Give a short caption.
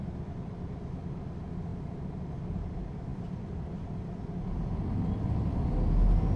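Diesel engine of a MAN NG 313 articulated bus with a Voith automatic gearbox, running under way.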